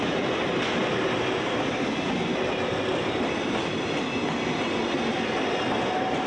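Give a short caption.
Freight train of container wagons rolling past at close range.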